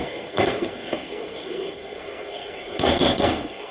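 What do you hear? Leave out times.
Steel spoon scraping and clinking against the inside of a stainless steel pressure cooker while stirring cooked rice.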